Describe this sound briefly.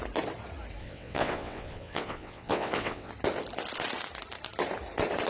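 Fireworks and firecrackers going off.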